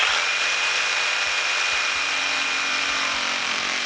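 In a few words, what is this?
jigsaw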